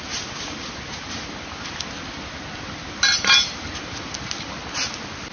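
A woven tray holding a dish and eggs set down on a flat stone, with a sharp clink and a short ring about three seconds in. A stream runs steadily underneath.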